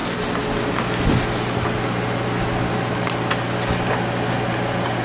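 A steady mechanical hum with a few low fixed tones, with a few light clicks and rustles of paper sheets being handled.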